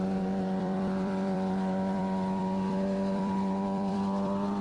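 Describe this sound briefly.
Engine running at steady high revs, a continuous drone that holds one pitch throughout.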